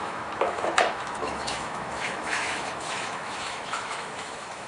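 Gasoline poured from a plastic gas can into a minibike's plastic fuel tank, a faint steady trickle of liquid. A couple of sharp clicks near the start as the tank's filler cap comes off.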